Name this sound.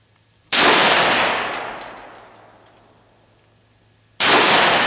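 rifle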